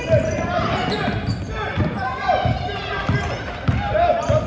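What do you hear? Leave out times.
A basketball bouncing on a hardwood gym floor as players dribble, with voices calling out echoing around the gymnasium.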